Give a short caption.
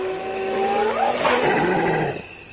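An animal calling: two long drawn-out calls, each holding a mostly steady pitch.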